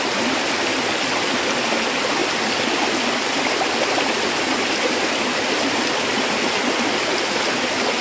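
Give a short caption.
Running water of a forest stream, rushing steadily without a break.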